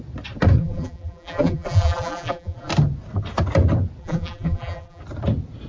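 Handling noises: a quick string of light knocks and clicks with a short rustle or scrape about one and a half seconds in. The loudest knocks come about half a second in and about three and a half seconds in.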